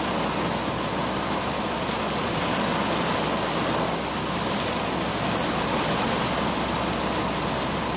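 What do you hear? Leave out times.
Heavy rain falling on the roof and windshield of a 2010 Kia Cerato, heard from inside the cabin.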